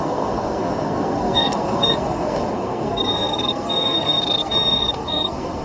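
Handheld metal-detecting pinpointer probe beeping at one high fixed pitch as it is pushed through loose sand: two short beeps, then a run of four longer beeps that signal it is close to a buried metal target. Steady surf and wind noise underneath.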